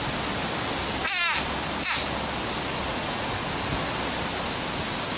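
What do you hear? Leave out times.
A frog seized by a snake giving shrill distress screams.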